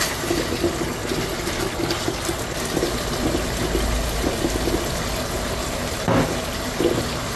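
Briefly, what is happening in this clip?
Wooden spatula stirring a thick, wet stew in a stainless steel pot.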